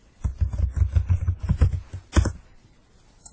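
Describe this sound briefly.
Typing on a computer keyboard.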